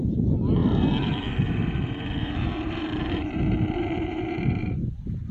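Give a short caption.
Young dromedary camel calf crying in distress while held for a haircut.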